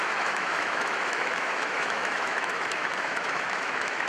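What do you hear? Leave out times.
Audience applauding.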